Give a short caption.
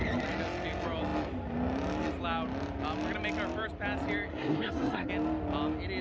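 A steady low rumble of car engines at a drag strip under a man's talking.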